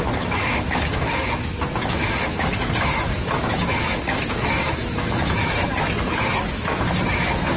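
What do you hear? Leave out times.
Carton erecting machine running, pressing corrugated paper blanks into hamburger boxes and fries trays: a continuous, fast, uneven clatter of clicks and knocks from its forming moulds and pneumatic cylinders over a steady mechanical noise.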